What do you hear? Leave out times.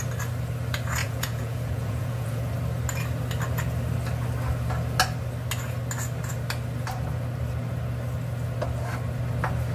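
Seasoning sauce sizzling and bubbling in a nonstick wok, with a wooden spatula stirring and tapping against the pan at times. Scattered small pops and clicks sit over a steady low hum.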